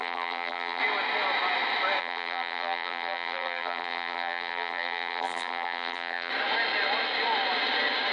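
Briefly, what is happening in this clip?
RCI-2980 radio's speaker on the 11-metre CB band: steady static hiss with a weak, wavering voice under it, the sound of a distant station coming in by skip.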